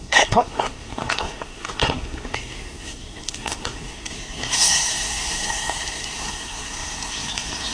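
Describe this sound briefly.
A few light clinks and knocks of a small metal camping pot and its lid.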